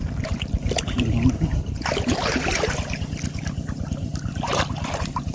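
Muddy ditch water sloshing and splashing as a person wades and gropes through it by hand. Several short splashes come about one, two and five seconds in, over a steady low rumble.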